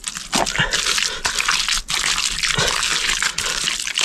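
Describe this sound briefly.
Wet mud being kneaded and pressed by hand on a mud-caked sack spread on the ground: many irregular sharp crackles, squelches and rustles.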